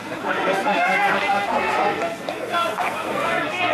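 Several people talking over one another: the chatter of spectators standing by the pitch, with no single voice clear.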